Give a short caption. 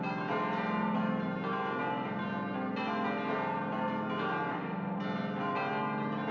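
The eight church bells of a bell gate, the heaviest weighing about 2800 kg, ringing together in a continuous peal. Their strikes overlap into a dense, unbroken wash of deep and high bell tones.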